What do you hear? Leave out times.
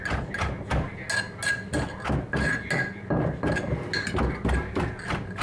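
Wooden pestle pounding green papaya salad in a mortar.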